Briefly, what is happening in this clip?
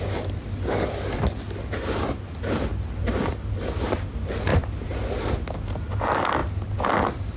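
Hairbrush strokes.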